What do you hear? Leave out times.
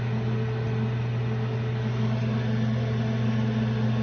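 Steady low electrical hum from a kitchen appliance at the stove, with a utensil clinking against a cooking pot.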